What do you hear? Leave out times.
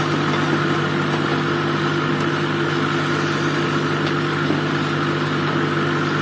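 Aquarium bubbler running: a steady hum with a constant low tone under the even fizz of a stream of bubbles rising through the tank water. A few faint clicks now and then.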